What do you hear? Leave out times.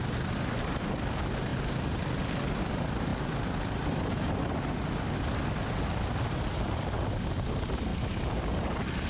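Go-kart engine running at speed, its pitch rising and falling, under heavy wind rush on the microphone.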